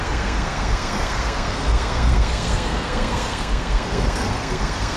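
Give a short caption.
City street ambience: steady traffic noise from passing cars, with a low rumbling of wind on the microphone.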